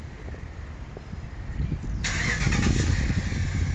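A vehicle passing nearby, its low rumble swelling and a hiss of road noise rising over the second half.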